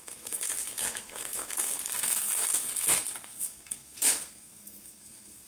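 Clear plastic packaging bag crinkling in the hands as a scarf is unpacked from it, in irregular crackles, with the loudest sharp crackle about four seconds in.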